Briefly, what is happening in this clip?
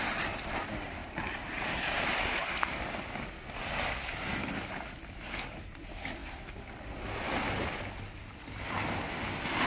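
Large muddy plastic tarpaulins rustling and crinkling as they are dragged up and bundled by hand, in repeated swells of noise.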